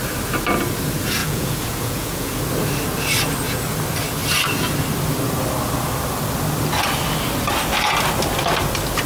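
Scattered light clicks, clinks and scrapes of a stainless steel stove pipe and tools being handled while it is fitted, with a louder cluster of knocks just after eight seconds.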